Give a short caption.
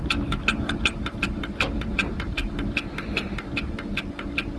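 Small two-cylinder model Stirling engine running.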